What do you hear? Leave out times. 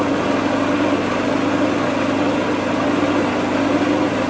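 Food processor motor running steadily at one speed while oil is drizzled in through the feed tube, emulsifying smoked cod's roe into a thickening taramasalata.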